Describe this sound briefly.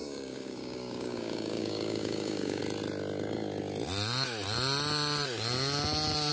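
Two-stroke chainsaw ripping lengthwise along an old coconut palm log.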